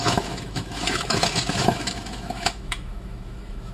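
Paper bag rustling and crinkling as a measuring cup is scooped into the flour inside it, with a few sharp clicks; it stops about three seconds in.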